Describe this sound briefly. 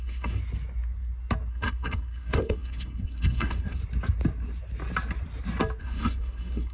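Phillips screwdriver working the screw terminals of a plastic LED controller's terminal block.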